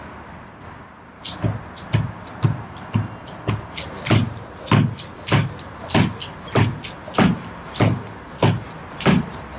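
Beaded jump rope clacking on a tile floor during double unders, starting about a second in: a steady rhythm of sharp bead strikes with the jumper's landings, a strong beat roughly every half second with lighter clacks between. Near the end a sudden loud burst of noise cuts in.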